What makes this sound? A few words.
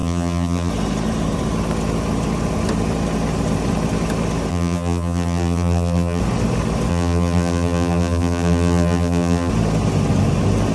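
truck engine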